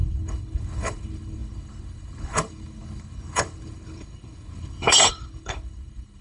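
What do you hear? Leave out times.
Handling of a tape measure and a cordless circular saw on a pine board while measuring for a cut.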